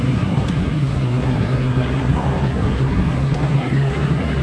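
A steady low, engine-like hum that runs unchanged, with a few faint ticks over it.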